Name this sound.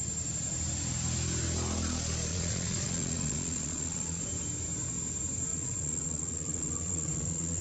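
traffic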